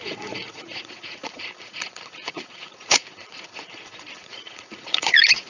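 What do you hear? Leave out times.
Paintbrush dabbing paint dots onto paper: faint, irregular light taps.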